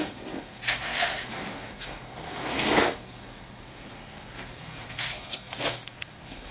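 Handling noise: a few brief rustling swishes, then a quick run of light, sharp clicks about four and a half to five and a half seconds in, as things are moved about on the table.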